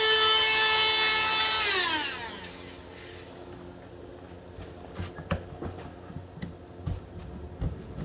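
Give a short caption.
Dremel rotary tool whining at high speed as it cuts into a seized, rusted golf-cart forward/reverse selector switch.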